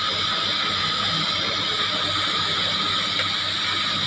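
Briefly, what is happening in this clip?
TIG welding arc burning steadily on thin stainless steel pipe at about 60 amps with argon shielding gas, giving an even hiss.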